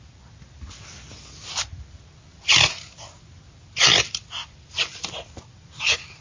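A trapped otter giving a series of short, sharp huffs, roughly one a second, the loudest about two and a half seconds in: threat calls from an animal held in a leg-hold trap.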